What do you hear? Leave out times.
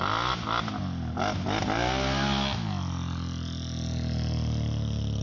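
2022 Can-Am Outlander 850 XMR ATV's V-twin engine, fitted with upgraded CVTech clutching, revving up and falling back several times as the rider accelerates hard and lets off, the pitch climbing high on each pull.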